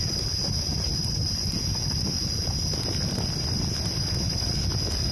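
Steady, high-pitched chorus of insects, with a low rumble underneath and a few faint clicks, one sharper than the rest near the end.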